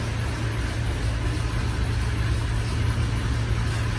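A steady low hum with a rumble underneath and a faint hiss, unchanging throughout.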